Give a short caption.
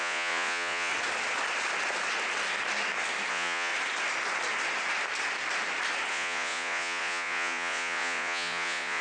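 An audience applauding.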